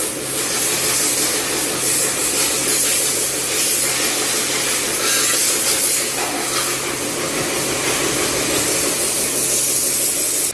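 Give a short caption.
Pressure washer spraying water onto a motorcycle.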